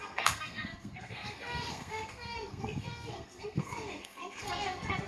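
A child's voice chattering, with a few sharp clicks from the plastic disc cases being handled.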